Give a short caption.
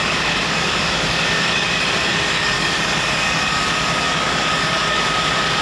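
Fire engine's diesel engine running steadily, a constant low rumble with a faint steady whine above it.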